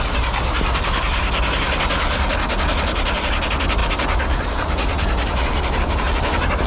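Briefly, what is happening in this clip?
Dogs panting close by, quick and continuous.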